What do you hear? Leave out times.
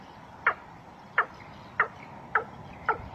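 A bird call.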